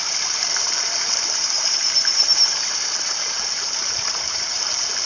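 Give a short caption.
Electric motor and propeller of a 1/24-scale radio-controlled model fast boat running at speed on the water: a steady high whine with a hiss of spray.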